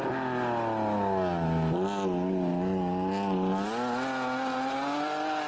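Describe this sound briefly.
BMW E36 race car's engine running hard past the roadside, its pitch falling and climbing several times with the throttle and gear changes.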